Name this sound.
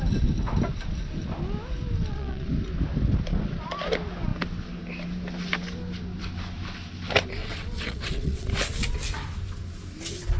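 teapot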